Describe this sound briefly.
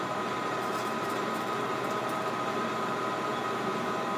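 Small metal lathe running, turning an aftermarket Stihl MS 660 chainsaw cylinder in its four-jaw chuck.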